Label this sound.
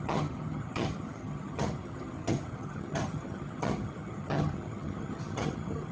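drinking glass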